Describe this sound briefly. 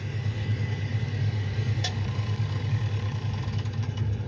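Steady low motor hum running throughout, with a few light clicks of a plastic pipette and glassware being handled.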